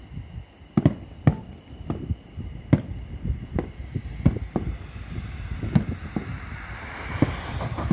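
Aerial fireworks bursting: a quick, irregular series of bangs and cracks, some louder than others.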